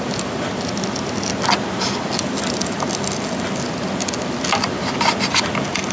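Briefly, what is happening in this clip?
Adhesive foil shield being peeled off an optical drive's metal casing: faint crackling and tearing, with scattered small clicks and a few sharper ticks.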